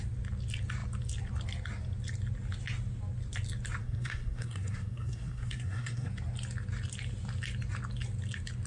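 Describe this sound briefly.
Small black curly-coated dog gnawing a dog chew.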